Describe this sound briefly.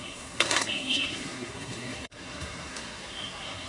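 A perforated metal skimmer scraping and knocking irregularly against an earthenware pot as mutton pieces are stirred and fried with spice powders. A steady sizzle of the frying meat runs underneath.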